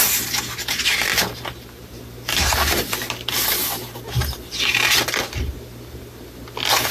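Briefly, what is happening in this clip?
Glossy pages of a hardcover album photobook being turned by hand, each turn a short paper rustle and swish. There are several of them, separated by quiet gaps.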